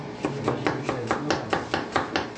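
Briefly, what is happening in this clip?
A kitchen knife slicing onions on a wooden cutting board.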